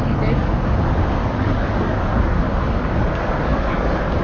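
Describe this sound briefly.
City street noise.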